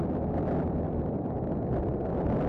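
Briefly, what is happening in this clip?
Motorcycle engine running steadily while riding.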